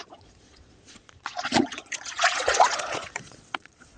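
Shallow lake water trickling and sloshing at the edge, in small irregular splashes. It starts about one and a half seconds in and lasts about two seconds.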